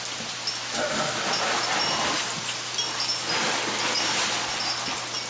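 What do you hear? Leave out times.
Raccoons eating sunflower seeds off a wooden deck: scattered crunching clicks and light knocks from shells and paws.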